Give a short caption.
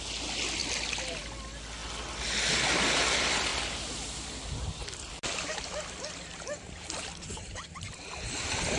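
Small waves washing up a pebbly, shelly shoreline.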